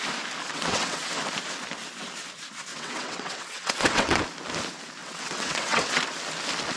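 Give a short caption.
Military poncho fabric rustling as it is unfolded and handled.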